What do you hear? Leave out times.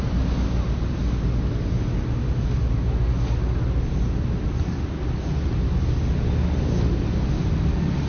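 Steady low wind rumble buffeting the microphone of a camera carried on a moving bicycle.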